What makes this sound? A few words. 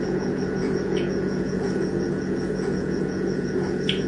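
room hum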